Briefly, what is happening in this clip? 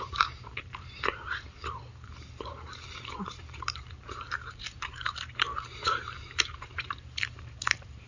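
A person chewing a crisp hard corn taco shell right at the microphone: a steady run of small crackles and crunches.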